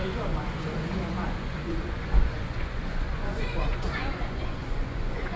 Yonghe District, New Taipei City - Father and child conversation
Father and child conversation, Sony PCM D50 + Soundman OKM II
台北市 (Taipei City), 中華民國, 29 September